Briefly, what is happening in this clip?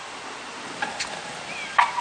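Wild turkeys calling.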